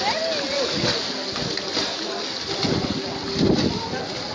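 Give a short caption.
Splashing of a swimmer's overarm strokes in choppy sea water, over a steady wash of waves, with voices calling out now and then.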